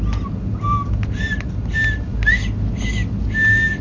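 A person whistling a short run of about seven clipped notes, roughly two a second, the first two low and the rest stepping higher, one of them sliding upward.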